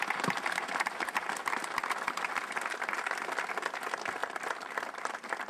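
Crowd applauding, a dense steady clatter of hand claps that thins out and tapers off near the end.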